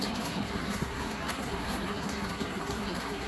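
Aquarium water bubbling and trickling, with many small drips and pops over a steady low hum.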